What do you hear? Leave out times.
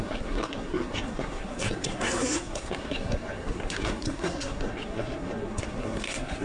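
Close-miked eating of soy-sauce marinated whole shrimp: shells cracking and being peeled apart by hand, with chewing and wet mouth sounds. There is a run of small clicks and crackles.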